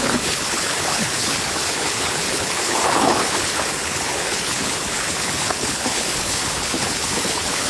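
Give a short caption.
Floodwater pouring in a shallow sheet over the edge of a flooded road, a steady rush of falling and splashing water.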